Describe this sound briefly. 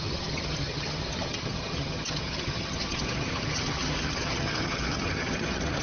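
Motorised LEGO train running on plastic track: a faint, steady rolling whir that grows louder as it comes closer, with a few sharp clicks as the wheels cross rail joints and the switch.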